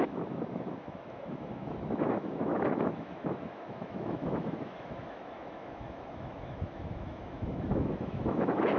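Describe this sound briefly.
Freightliner Class 66 diesel-electric locomotive (EMD two-stroke V12) running at low speed as it approaches with a train of wagons.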